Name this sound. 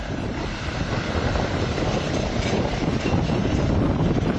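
ATV engine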